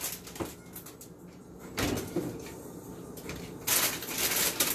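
Kitchen handling noises: a couple of short knocks in the first second, then two brief spells of rustling and clatter, about two seconds and four seconds in, as food and containers are moved about on the counter.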